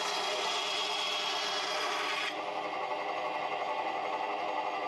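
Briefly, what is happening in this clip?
Bandsaw with a quarter-inch blade cutting through a thin wooden guitar plate over the steady hum of its motor.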